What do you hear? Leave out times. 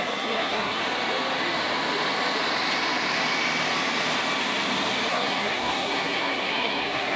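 Zamboni ice resurfacer running steadily on the rink.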